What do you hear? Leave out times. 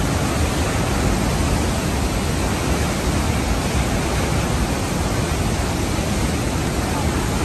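Murchison Falls, where the Nile plunges through a narrow rock gorge: a loud, steady rush of falling water, with no breaks.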